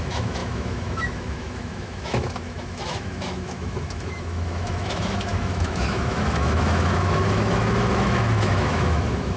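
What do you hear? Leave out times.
1947 Hudson pickup driving, engine and road noise heard from inside the cab.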